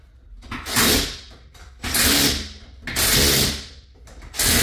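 Cordless drill with a socket spinning the lug nuts onto a car wheel's studs, one nut after another in four short bursts about a second apart.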